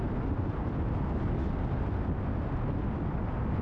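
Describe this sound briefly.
Steady road noise of a car cruising on an expressway: a constant low tyre rumble with a rush of wind, unchanging throughout.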